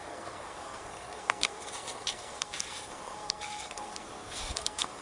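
Scattered raindrops dripping and tapping on a nearby surface over a faint steady hiss: a few sharp taps about one and a half seconds in and a small cluster near the end.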